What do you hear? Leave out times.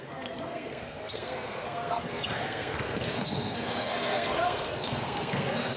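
Basketball game in an echoing gym: spectators' chatter and shouts over the ball bouncing on the court.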